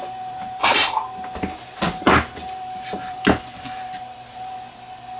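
Battery spot welder firing a 15-millisecond pulse through handheld probes, a sharp snap about a second in, as it welds a nickel tab onto the positive end of a nickel-metal-hydride AA cell; at this setting the weld is still too hot. A few sharp knocks follow, the loudest soon after the snap, as the probes are put down on the bench, over a faint steady tone.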